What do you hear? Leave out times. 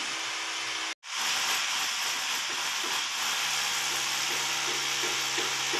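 Electric rotary hammer drill boring into a reinforced-concrete column, running steadily under load, drilling a hole for a rebar dowel.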